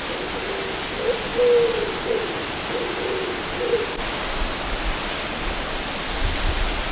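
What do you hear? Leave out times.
An owl hooting again and again in short clusters of notes over a steady wind.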